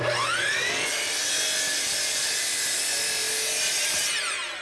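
Miter saw motor starting with a rising whine, then the blade crosscutting a rough-sawn board. About four seconds in the motor is switched off and spins down with a falling whine.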